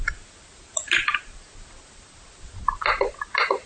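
Computer mouse clicks, faint and short: a few isolated clicks in the first second or so, then a quick run of several clicks near the end.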